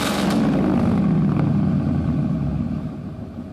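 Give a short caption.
2002 Chevrolet Silverado 2500HD's 8.1-litre Vortec V8 heard through its true dual exhaust.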